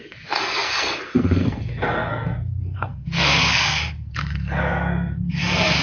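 Four long, deep sniffs through the nose, as someone smells a handful of crushed mothballs. A low steady engine hum starts about a second in.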